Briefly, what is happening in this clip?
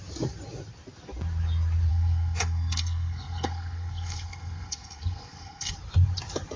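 Wire cutters snipping at a car radio's wiring harness: a string of sharp clicks.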